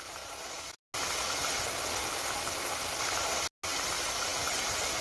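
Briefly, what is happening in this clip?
Potato cubes deep-frying in a pan of hot oil, a steady sizzling.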